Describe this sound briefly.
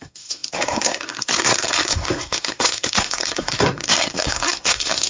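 Foil LEGO minifigure blind bags being torn open and crinkled in the hands.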